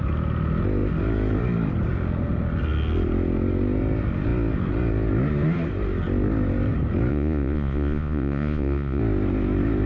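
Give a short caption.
Dirt bike engine revving up and down under load on a hill climb.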